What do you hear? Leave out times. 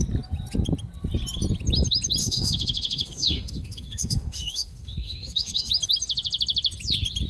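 European goldfinch singing: phrases of rapid, bright twittering trills broken by short pauses. A low, irregular rumble runs underneath.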